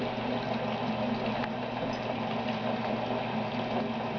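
Bathtub faucet running steadily, water pouring from the spout into a full tub, with a steady low hum under it.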